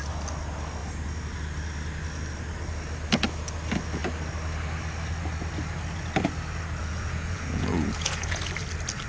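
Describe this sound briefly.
A steady low rumble.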